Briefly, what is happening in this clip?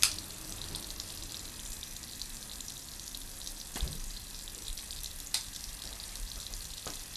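Bathroom sink faucet running steadily into the basin, with a few sharp clicks and knocks of things handled at the sink.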